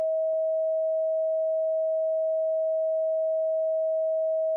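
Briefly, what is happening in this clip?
A steady 639 Hz pure sine tone: one unbroken note at an even level.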